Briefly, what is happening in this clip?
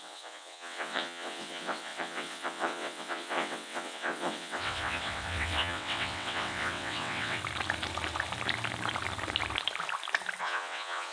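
Potato-and-corn-starch spirals deep-frying in a pan of oil.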